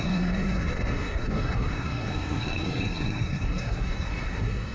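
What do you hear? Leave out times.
Deutsche Bahn ICE electric high-speed train rolling along the platform.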